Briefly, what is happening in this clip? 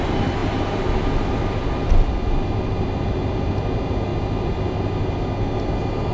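Boeing 747-400 flight-deck noise with the jet engines at idle.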